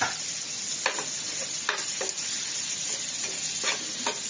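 Onions and tomatoes frying in oil in a non-stick pan with a steady sizzle, while a spatula scrapes and stirs freshly added turmeric and chilli powder into them, about half a dozen strokes at uneven intervals.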